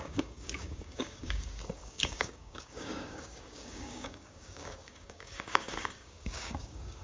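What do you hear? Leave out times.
A person eating ice cream close to the microphone: irregular bites and crunches with chewing between them, full of sharp wet clicks and smacks.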